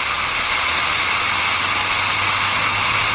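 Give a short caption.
Compressed air from a duster can's straw hissing at a mouse scroll wheel and spinning it fast, the wheel's notches making a ratcheting buzz under the hiss.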